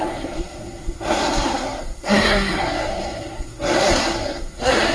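A woman breathing audibly in and out, about five breaths of a second or so each with short pauses between them, as she holds a seated forward fold.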